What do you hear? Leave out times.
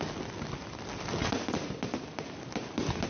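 Fireworks display: aerial shells bursting in quick, irregular bangs and crackles.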